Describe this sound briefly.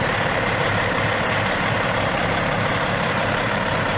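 Caterpillar C15 inline-six turbo diesel of a 2006 Peterbilt 386 semi truck idling steadily, with a steady high-pitched whine over the engine note.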